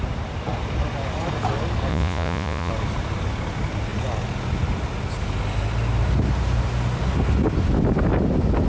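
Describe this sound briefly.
Street traffic and the rumble of a moving vehicle's engine, heard from a sightseeing bus.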